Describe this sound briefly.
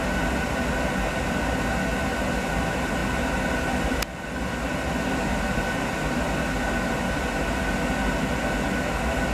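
Riello 40 power gas burner running on a steam boiler.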